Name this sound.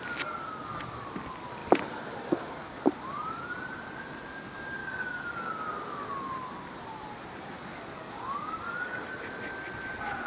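siren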